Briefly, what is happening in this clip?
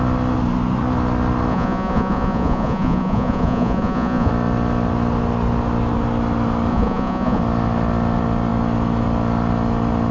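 Yamaha MT-125's single-cylinder four-stroke engine held at high revs near top speed, its pitch steady with a few small shifts. Wind rumbles on the microphone underneath.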